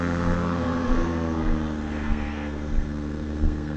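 Paramotor engine and propeller droning overhead in flight, a steady pitched hum whose pitch sags slightly in the first second or so before holding level.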